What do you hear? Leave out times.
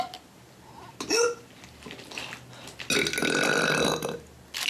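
A woman burping.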